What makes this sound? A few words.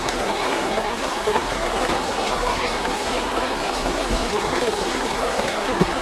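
machinery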